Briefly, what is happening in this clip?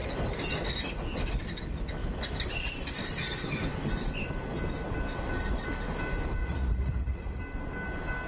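A train rolling on the rails.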